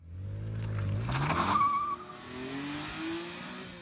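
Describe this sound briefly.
BMW E46 M3 wagon's S54 straight-six, breathing through OE US headers and an E36 M3 muffler, accelerating hard past.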